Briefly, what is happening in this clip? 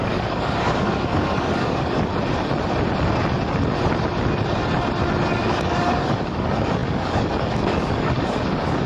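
Wind rushing over the microphone with the steady running noise of a Humsafar Express passenger train at full speed, heard from aboard one of its coaches.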